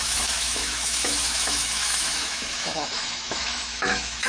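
Chopped onions sizzling in hot oil in a stainless steel wok, being sautéed until transparent, while a wooden spatula stirs them and knocks against the pan now and then. There are a couple of louder knocks near the end, after which the sizzle quietens slightly.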